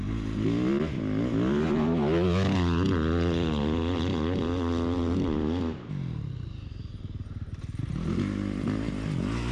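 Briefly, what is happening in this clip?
Dirt bike engine being ridden under throttle, its pitch rising and falling as the rider rolls on and off the gas.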